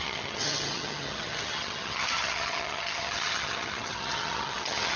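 Ice hockey play in an echoing rink: a few sharp clacks of sticks and puck, a deeper thud about half a second in, and a steady scrape and hiss of skates on the ice between them.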